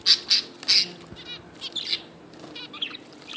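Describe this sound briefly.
Zebra finches calling.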